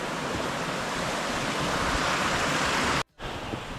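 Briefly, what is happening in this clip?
Steady rushing wind noise on a GoPro's microphone that slowly swells, with a couple of soft thuds.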